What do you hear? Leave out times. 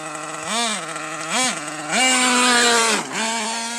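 Small nitro engine of an Ofna RC monster truck running at a steady idle-like note with short throttle blips.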